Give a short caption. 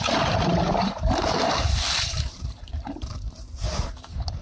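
Hand ice auger drilling through river ice: the blades shave and grind the ice.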